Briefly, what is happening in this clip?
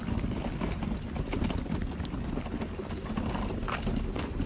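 Footsteps crunching along a dirt-and-gravel trail in an irregular patter, over a steady low rumble of wind buffeting the microphone.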